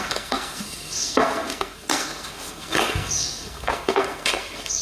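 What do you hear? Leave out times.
Irregular sharp knocks and clicks of tools on the valve cover of a Mitsubishi 4B10 engine as it is pried loose and lifted off the cylinder head, about a dozen strikes.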